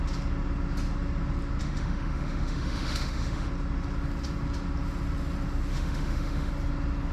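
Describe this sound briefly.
Steady low mechanical rumble with a constant hum, like a machine or engine running, with a couple of faint clicks.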